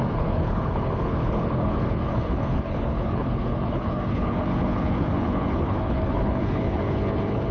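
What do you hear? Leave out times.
Honda FourTrax Foreman ATV engine running under way on a dirt road.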